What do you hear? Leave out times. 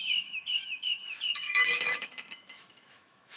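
A hand trowel digging into garden soil, with sharp clicks and scrapes as the blade strikes the earth.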